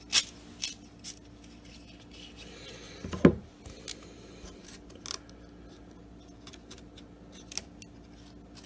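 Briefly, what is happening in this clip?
Scattered small clicks, rubs and scrapes of baseball cards and plastic card holders being handled.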